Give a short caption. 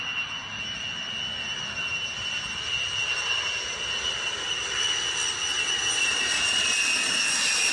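Eight TF33 turbofan engines of a Boeing B-52H Stratofortress whining as the bomber comes in low on final approach, growing steadily louder.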